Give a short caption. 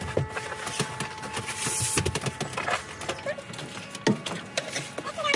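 Things being handled and set down.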